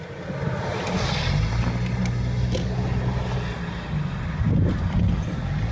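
Car engine humming steadily as the vehicle drives, starting about half a second in, with wind noise on the microphone. Two short loud thumps come about four and a half seconds in.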